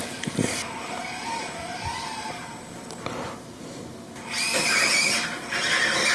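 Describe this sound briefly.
Axial SCX24 micro RC crawler's small electric motor and gears whining, the pitch rising and falling with the throttle as it claws up plywood ramps. Tyres scrabble on the wood, and the chassis knocks sharply on it a few times.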